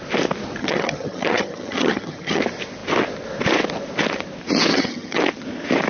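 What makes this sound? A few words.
footsteps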